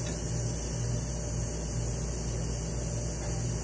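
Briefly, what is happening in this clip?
A steady low mechanical hum that pulses faintly, with a constant hiss over it.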